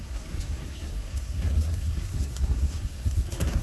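Thunderstorm rain falling, with a steady low rumble underneath and scattered sharp ticks of drops hitting nearby.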